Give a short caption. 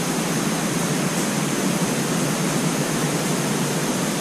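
Steady hiss of room tone with no distinct sounds, recorded on a GoPro's built-in microphone.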